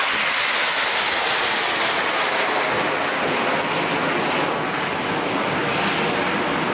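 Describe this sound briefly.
Loud, steady jet noise from the Red Arrows' formation of nine BAE Hawk T1 jets flying over, with a slow swirling, phasing quality.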